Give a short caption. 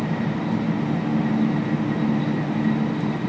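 Cabin running noise inside an N700A-series Shinkansen car: a steady low rumble.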